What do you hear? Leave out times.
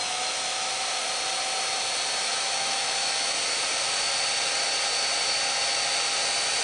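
A switch clicks.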